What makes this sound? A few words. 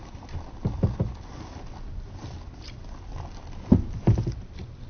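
kayak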